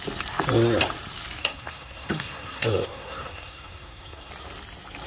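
Wooden spoon stirring pork and chicken adobo in an enamel pot while the sauce sizzles and simmers faintly. A brief murmur of voice comes about a second in and again near three seconds.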